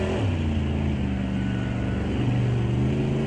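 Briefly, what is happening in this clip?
Rock-racing buggy's engine revving hard, its pitch rising and falling as it claws up a rocky climb.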